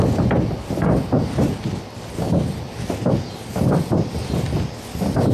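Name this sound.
roof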